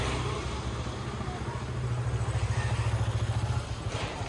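Motor vehicle engine running close by with a rapid low throb, easing off a little near the end.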